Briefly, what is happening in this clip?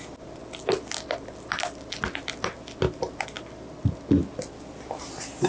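Kitchen handling noises: scattered light clicks and taps of a spatula and bowl against a glass holding a plastic piping bag.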